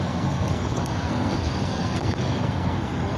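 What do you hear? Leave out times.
Steady low rumble of a small boat's motor running, mixed with wind and water noise.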